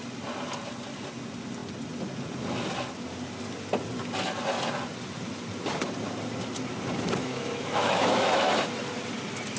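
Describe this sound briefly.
Mazda Miata's four-cylinder engine running, heard from inside the cabin, under the wash of tyres on a flooded autocross course.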